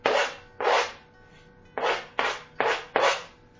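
A metal spoon scrapes chopped jalapeños off a chopping board into a bowl in short rasping strokes: two, then a pause, then four more in quick succession.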